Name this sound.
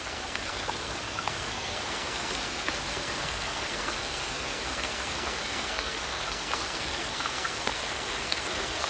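ambient noise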